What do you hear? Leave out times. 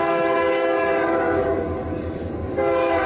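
Multi-note air horn of a Canadian Pacific SD40-2 diesel locomotive sounding the grade-crossing signal: long, long, short, long. Under the horn.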